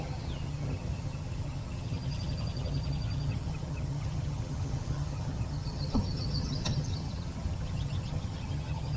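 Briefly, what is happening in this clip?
Wetland ambience.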